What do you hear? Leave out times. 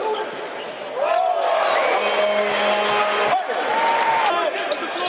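Live game sound: a basketball dribbled on the hardwood court, among the voices and calls of players and crowd in the arena.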